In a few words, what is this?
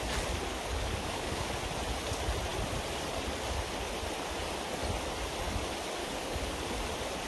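creek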